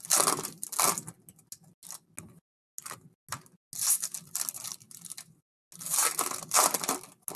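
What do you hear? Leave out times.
Foil trading-card pack wrappers being torn open and crinkled by hand, in three bursts of ripping, with light rustling of the packs between them.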